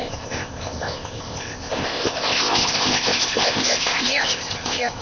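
A black retriever splashing through shallow water as it comes ashore from a pond. The splashing swells about one and a half seconds in, is loudest for the next couple of seconds, then dies down.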